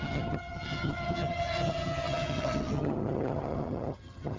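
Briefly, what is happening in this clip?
Electric RC plane's motor and propeller whining in flight, several tones together, the pitch sliding slowly downward as it flies past.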